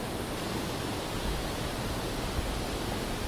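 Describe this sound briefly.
Mountain river rushing steadily over rocks and shallow rapids, an even hiss of water.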